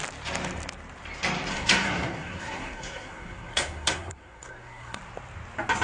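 Metal clinks, scrapes and several sharp knocks from the wire racks and door of a small stainless-steel electric oven being handled.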